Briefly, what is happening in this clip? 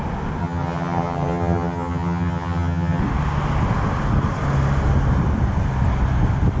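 Steady outdoor noise of wind rumbling on the microphone mixed with car traffic passing on the road.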